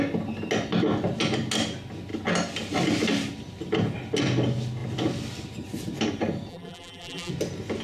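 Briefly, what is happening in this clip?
Irregular metallic clicks, knocks and clanks of a cutter V-belt being worked into a ride-on mower's deck pulley and belt guides by hand, with the pulley shifting and metal parts knocking together.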